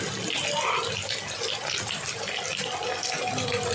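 Chicken tomato masala frying in oil in a wok: a steady sizzle with frequent small pops and crackles.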